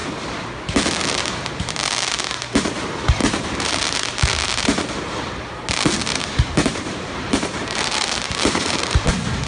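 Aerial firework shells bursting in quick, irregular succession: about fifteen sharp booms, with crackling and hiss from the bursting stars between them. It is the rapid barrage of a finale, several shells in the air at once.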